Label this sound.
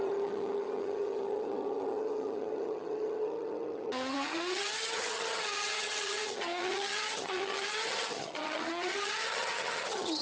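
race car engine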